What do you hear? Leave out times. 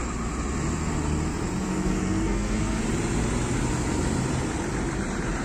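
Steady motor-vehicle rumble of engine and road traffic.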